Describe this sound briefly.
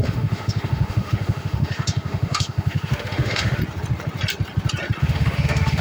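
An old motorcycle's engine running at low riding speed with a rapid low pulse.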